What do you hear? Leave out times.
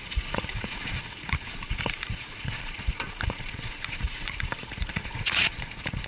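Mountain bike rolling over a dirt singletrack, picked up through the handlebars.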